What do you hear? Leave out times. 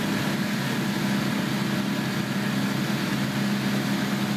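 Light aircraft's piston engine and propeller running steadily in flight, heard from inside the cockpit, a constant drone with no change in pitch.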